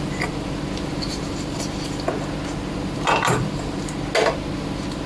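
A few faint clicks and ticks from fly-tying tools being handled at the vise, over a steady faint hum.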